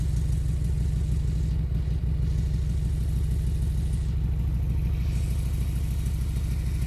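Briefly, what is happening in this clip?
A 2004 Harley-Davidson Road King Custom's carbureted Twin Cam 88 V-twin fires up through aftermarket true-dual exhaust pipes, with the carburetor jetted to suit them.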